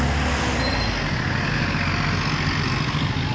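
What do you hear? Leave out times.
Slow road traffic: a vehicle engine running steadily under general roadside noise.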